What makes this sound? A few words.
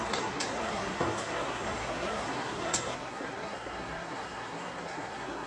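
air conditioner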